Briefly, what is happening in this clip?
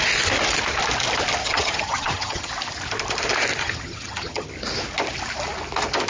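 Water sloshing and trickling off a bamboo-framed khora lift net as it is hauled up out of a shallow canal, with scattered sharp clicks throughout.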